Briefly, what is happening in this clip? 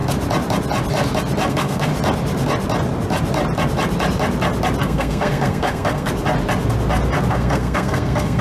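Ballpoint pen shading on paper clipped to a board.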